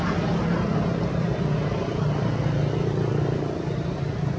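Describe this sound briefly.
Steady low hum of an engine running.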